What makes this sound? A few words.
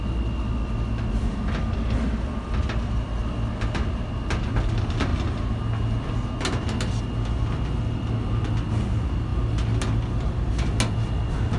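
spray bottle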